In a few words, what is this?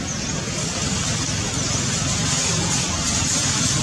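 dry leaves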